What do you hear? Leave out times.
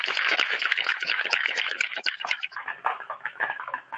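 Ice rattling inside a tin-on-tin cocktail shaker shaken hard.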